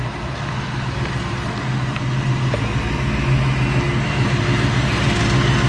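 A motor vehicle's engine idling steadily, growing a little louder toward the end.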